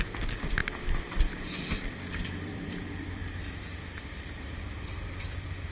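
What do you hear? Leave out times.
Steady low hum of a ship's machinery below decks.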